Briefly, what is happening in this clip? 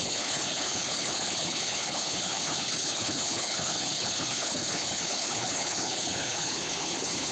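Steady rush of falling water from a waterfall.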